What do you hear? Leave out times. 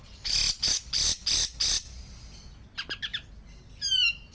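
Caged songbird singing in bouts of fast, rapidly repeated notes and trills, with a few harsher rattling bursts and short pauses between bouts.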